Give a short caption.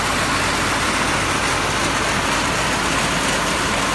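Rice threshing machine running steadily, its drum whirring and rattling as bundles of rice stalks are fed in, over a constant low engine hum.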